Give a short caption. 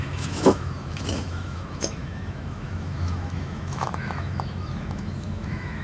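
Small metal hand rake and fingers digging through dry, twiggy soil.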